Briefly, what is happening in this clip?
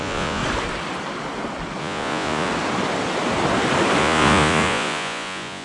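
Small ocean waves breaking and washing up a sandy beach, swelling and easing.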